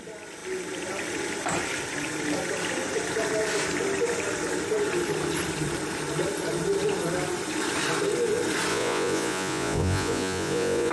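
Chicken pieces and liver frying in oil in an aluminium pot, a steady sizzle, stirred with a wooden spoon, with a single sharp click about a second in.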